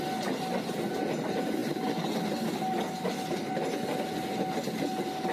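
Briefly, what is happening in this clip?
Fajar Utama Solo passenger train's coaches passing close by, a steady loud rumble of steel wheels on the rails, with a steady tone running under it.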